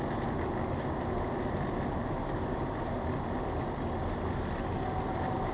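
A car driving along a city avenue, heard from inside the cabin as a steady, even engine and road noise.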